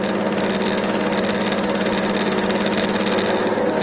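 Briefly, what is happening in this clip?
Diesel engine of an SNCF B 81500 (AGC) railcar running with a steady drone.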